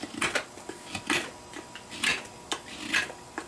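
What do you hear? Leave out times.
A North Bay Forge straight carving knife slicing shavings off the outer edge of a wooden bowl: a run of short, sharp cuts.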